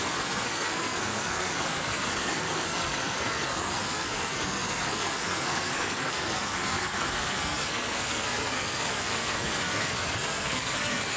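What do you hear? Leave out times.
Heavy hailstorm: hail and rain coming down hard in a dense, steady hiss.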